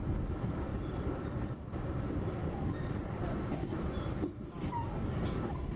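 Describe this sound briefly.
R46 subway car heard from inside, pulling out of a station and running through the tunnel: a steady loud rumble of steel wheels on rail.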